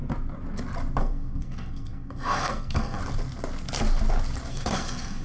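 Cardboard hockey-card blaster box being picked up, handled and torn open: irregular rubbing, crinkling and tearing, with louder bursts about halfway through and a sharp click about four and a half seconds in.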